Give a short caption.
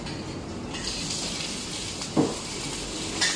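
Food hitting hot oil in a pan and sizzling.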